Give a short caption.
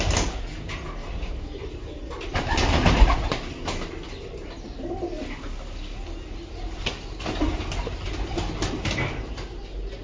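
A flock of domestic pigeons cooing, with wing flaps now and then and a few louder whooshing rushes.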